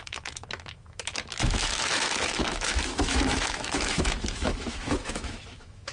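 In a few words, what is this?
plastic bag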